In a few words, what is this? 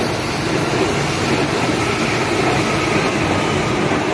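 train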